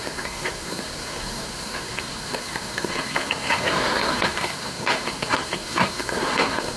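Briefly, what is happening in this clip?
Close-miked biting and chewing of a McDonald's cheeseburger.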